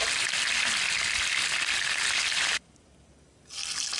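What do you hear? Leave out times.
Sliced potatoes and onions frying in fat in a grill pan on a portable gas burner, a steady sizzle.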